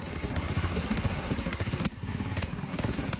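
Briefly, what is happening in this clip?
A freshly rebuilt Predator 420 single-cylinder four-stroke engine.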